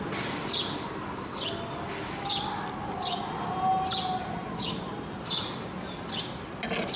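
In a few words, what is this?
bird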